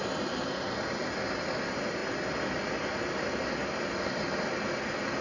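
Hand-held propane torch burning with a steady hiss, its flame heating a steel connecting rod.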